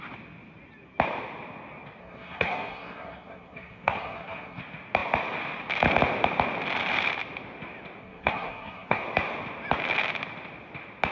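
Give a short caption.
Aerial fireworks going off in quick succession.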